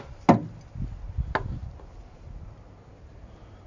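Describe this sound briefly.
Honda Civic EP3 engine mounts handled by gloved hands: a few knocks and clunks.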